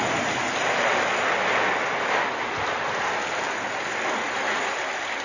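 Steady rushing hiss of water from fire hoses spraying onto a burning house.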